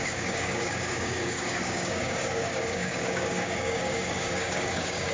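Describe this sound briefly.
Small gold ore milling plant running with a steady machinery hum.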